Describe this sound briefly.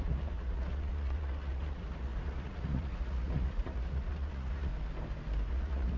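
A car driving through rain on an expressway: a steady hiss of rain and wet tyres over a deep, constant road rumble, with scattered low thumps.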